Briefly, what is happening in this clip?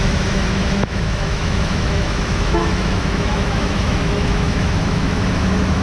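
Loud, steady rush of wind and rain noise on the microphone while cycling along a rain-soaked road, with a low hum under it for the first two-thirds.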